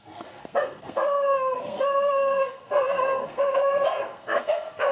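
Dogs barking and howling in a run of drawn-out calls, starting about a second in.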